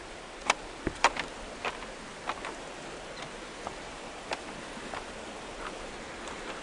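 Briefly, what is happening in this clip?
Footsteps on a wooden footbridge.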